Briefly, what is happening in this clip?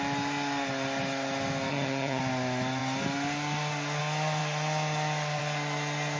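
Chainsaw cutting through a large tree trunk to fell it, running continuously under load.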